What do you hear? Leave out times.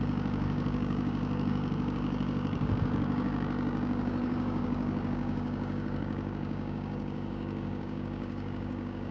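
Trailer-mounted diesel engine idling steadily.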